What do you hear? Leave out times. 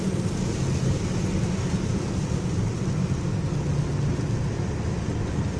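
Steady engine and road noise heard from inside a moving vehicle's cab, with an even hiss of tyres on wet pavement.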